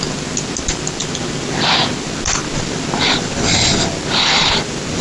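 A few sharp clicks of a computer keyboard and mouse, with several short soft hisses in between.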